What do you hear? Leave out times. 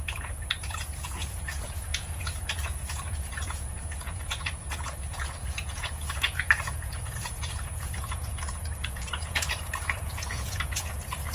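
Two dogs lapping milk from a steel bowl: a quick, irregular run of wet tongue clicks and slurps over a steady low hum.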